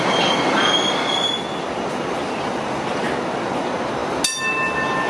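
Hong Kong Light Rail car running past on curved track, its running noise mixed with high wheel squeal that fades after about a second and a half. About four and a half seconds in, a sharp click breaks in, followed by a steady tone as a Phase 4 light rail car pulls away.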